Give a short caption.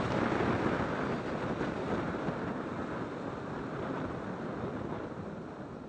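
Wind rushing over a motorcycle-mounted microphone at road speed, fading as the bike slows down.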